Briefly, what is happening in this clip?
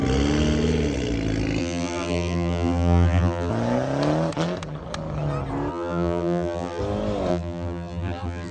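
Several cars accelerating away one after another, the first a Mitsubishi Lancer Evolution X. Each engine revs up and falls away in pitch through the gears, in repeated rising and falling sweeps.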